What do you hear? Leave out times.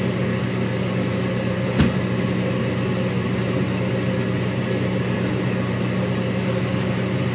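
A steady low hum, like a motor or appliance running in the room.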